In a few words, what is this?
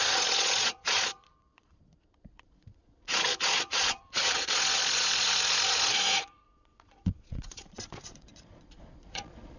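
power drill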